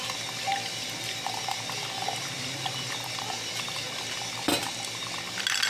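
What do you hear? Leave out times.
Hot water poured in a thin stream from a gooseneck kettle onto coffee grounds in a pour-over dripper, over a coffee roaster's steady running hum.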